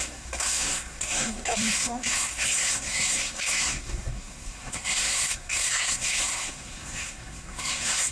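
Repeated short rubbing scrapes of mortar being smeared by hand into the joints of a concrete-block wall, about two strokes a second with a few pauses.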